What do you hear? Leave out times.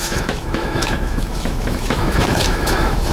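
Bread dough being balled up and pressed by a nitrile-gloved hand in a ceramic mixing bowl.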